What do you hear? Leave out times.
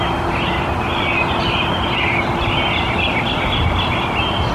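Several birds chirping and twittering outdoors in an early-morning dawn chorus: a continuous run of short, high notes, with a faint steady hum beneath.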